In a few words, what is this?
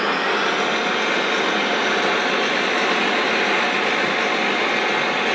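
RC bulldozer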